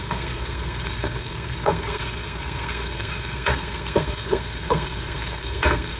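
Salted mackerel fillets sizzling in oil in a frying pan, a steady hiss. A spatula clicks and scrapes against the pan as the fish is moved: three sharp clicks about two seconds apart, with a few fainter taps between.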